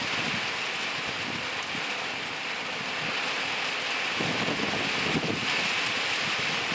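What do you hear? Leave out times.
Rain shower falling steadily on leaves and undergrowth, a dense even hiss. Several low rumbles swell and fade beneath it.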